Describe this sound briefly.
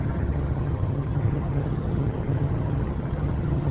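Motorcycle engine running steadily while under way, heard from on the bike itself.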